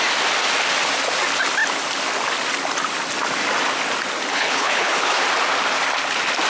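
Small waves washing in over shallow beach water, with a few light splashes.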